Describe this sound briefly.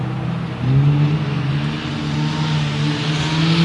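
Citroën Saxo VTS 1.6 16-valve four-cylinder engine revving hard, its pitch climbing and falling repeatedly through gear changes and lifts.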